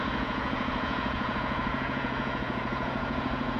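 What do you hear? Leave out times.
Antonov An-225's six turbofan engines running at taxi power, a steady hum with several steady tones.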